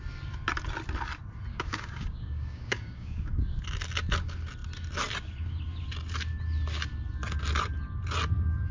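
Small steel trowel scraping and packing quick-setting cement into a broken concrete step: a run of short, irregular gritty scrapes, over a steady low rumble.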